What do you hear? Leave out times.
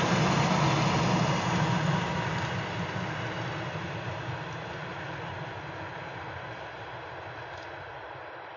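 Six-car ER9M electric multiple unit passing on the line, its wheels on the rails and a steady hum.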